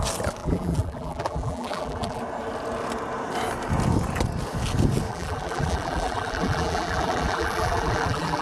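A steady mechanical hum with low gusts of wind rumbling on the microphone, and a few light knocks near the start.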